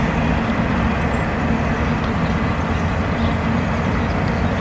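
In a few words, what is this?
freight train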